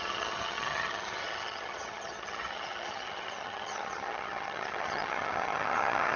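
Steady low hum of a vehicle engine idling, with small birds chirping faintly and high in the first few seconds. The overall sound grows louder toward the end.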